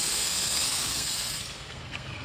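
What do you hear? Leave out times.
Pressurized natural gas hissing out of a car's CNG cylinder as the oil collected inside is blown out.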